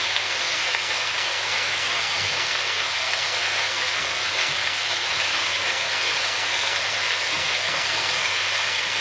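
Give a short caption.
Seasoned oxtail pieces sizzling steadily in a hot steel pot as they brown.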